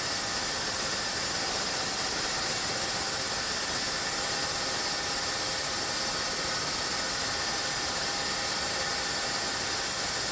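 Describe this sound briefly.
Evolution chop saw's motor running steadily under load while its stainless steel cold-cut blade slowly cuts through a solid 2-inch square bar of 18/8 stainless steel: a steady whine over a high hiss.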